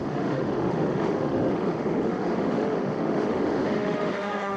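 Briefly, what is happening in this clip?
Engine and propeller of a radio-controlled scale model Piper L-4 in flight, running steadily.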